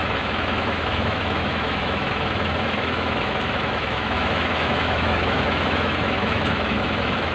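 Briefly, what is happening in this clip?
A fishing boat's engine running steadily at an even speed, a low, continuous drone.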